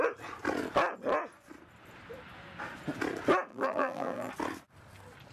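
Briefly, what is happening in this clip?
Siberian huskies barking and growling in rough play, in three bursts.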